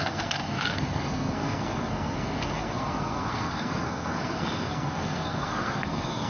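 Outdoor background noise: a steady low rumble with a few short high chirps about half a second in and a faint one near the end.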